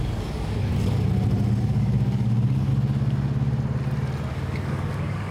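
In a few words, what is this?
vehicle engine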